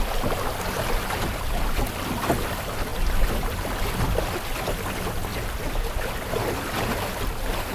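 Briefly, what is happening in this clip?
Wind buffeting the microphone with a low rumble, over water rushing and slapping irregularly against the hull of a Melonseed skiff sailing through chop.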